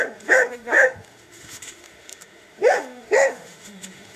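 A dog barking: three quick barks, a pause, then two more.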